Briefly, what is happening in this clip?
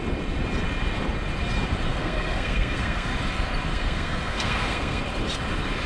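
Case IH Magnum 400 tractor's six-cylinder diesel engine running steadily under load, pulling a no-till air drill through corn stubble.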